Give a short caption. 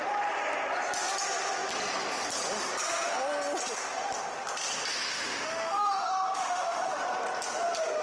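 Ball hockey play echoing in an arena: repeated clacks and knocks of sticks and the ball on the concrete floor and boards.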